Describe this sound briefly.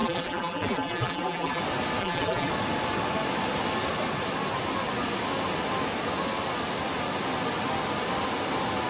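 Hydraulic pumps powering an Airbus A320's landing gear system, running with a steady, loud machine noise while the main landing gear is retracted in a gear swing test.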